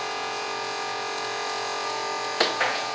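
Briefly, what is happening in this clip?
Small battery-powered electric fuel pump on a fueling can running with a steady whine while pumping fuel into the model's tanks.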